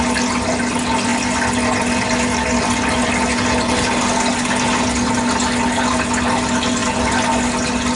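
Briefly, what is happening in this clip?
Reef aquarium water circulating.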